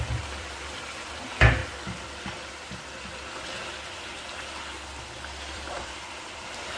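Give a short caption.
Mutton karahi bubbling and sizzling in its wok over high heat as the last of its cooking water boils off and the oil separates.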